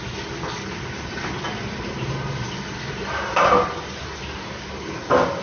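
Lovebird feeding from a plastic bowl of soft food: two short clattering knocks, about two seconds apart near the end, as its beak strikes the bowl and food, over a steady low background hum.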